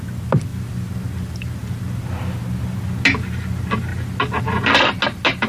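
A series of short, sharp taps over a steady low hum: the loudest comes just after the start, single ones follow about a second and about three seconds in, and a quick cluster of them comes near the end.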